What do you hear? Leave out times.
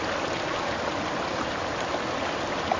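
Steady rush of water from a flowing stream.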